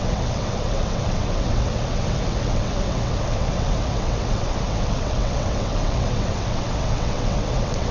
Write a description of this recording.
3 minute recording of my back garden recorded on a Yamaha Pocketrak